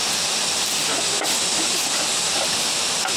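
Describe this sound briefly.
Steady outdoor hiss with a faint, high steady tone, broken by a few sharp clicks.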